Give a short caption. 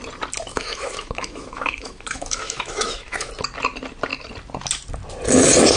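Wet chewing and mouth sounds from eating saucy tteokbokki rice cakes, with chopsticks clicking against the glass baking dish.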